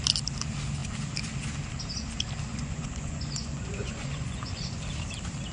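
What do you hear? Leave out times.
A baby rhesus macaque nibbling and chewing food in its hands, with small sharp clicks, over a steady low hum.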